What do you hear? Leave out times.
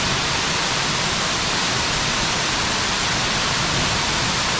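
Steady rush of a mountain stream, an even hiss of flowing water.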